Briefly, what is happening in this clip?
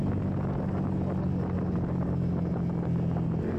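Motorcycle engines running steadily at cruising speed, heard while riding, with wind and road noise over a low, even engine note.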